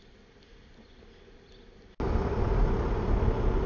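Longboard wheels rolling over asphalt: a steady, low rumble that cuts in suddenly about two seconds in, after faint low background noise.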